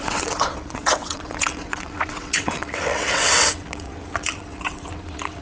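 Close-miked chewing and biting of rice and fish eaten by hand: a run of wet mouth clicks and small crunches, with a longer noisy stretch about two and a half seconds in. A steady low hum runs underneath.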